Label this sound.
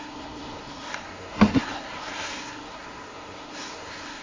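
outdoor ambience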